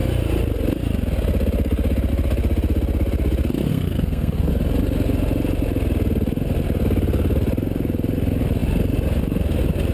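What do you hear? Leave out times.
KTM 530 XC-W dirt bike's single-cylinder four-stroke engine running under load on a rocky trail climb, its revs rising and falling again and again as the throttle is worked.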